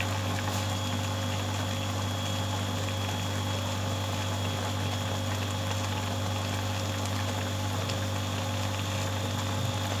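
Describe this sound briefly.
Liquid simmering in a metal wok around a whole fish, with faint bubbling over a steady low hum.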